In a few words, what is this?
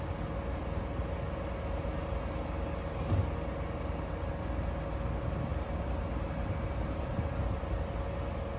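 construction machinery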